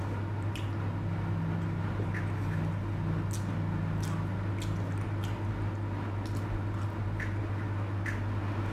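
Close-up mouth sounds of chewing soft sponge cake with the mouth closed: small wet clicks and squishes every second or so, over a steady low hum.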